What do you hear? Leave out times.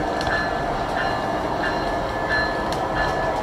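O scale model passenger train rolling along the track.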